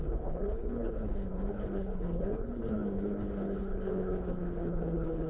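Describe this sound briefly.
Honda F20C four-cylinder engine in a Mk2 Ford Escort race car, heard loud from inside the cabin while driving hard on track. The engine note climbs slowly.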